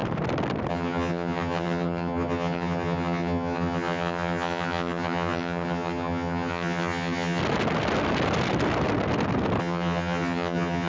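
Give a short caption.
Steady road and wind noise of a car driving along a highway, heard from inside the car, with wind rushing over the microphone.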